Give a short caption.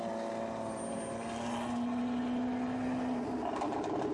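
Sports car engines running and revving as cars drive past one after another.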